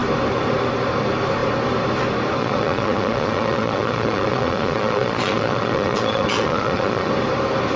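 Steady hum of a fan or ventilation unit running, with a few faint brief clicks about two-thirds of the way in.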